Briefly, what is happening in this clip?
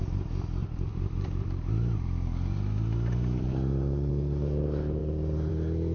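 Motorcycle engine accelerating away and shifting up through the gears. Its pitch climbs.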